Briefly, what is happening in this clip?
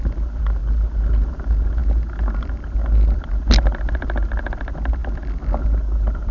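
Ride noise from a mountain bike's onboard camera on a rough gravel track: a steady low rumble of wind and vibration with the crunch and rattle of tyres over loose stones. There are scattered small knocks from bumps.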